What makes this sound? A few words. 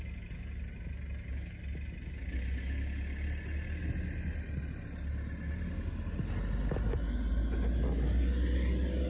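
truck engine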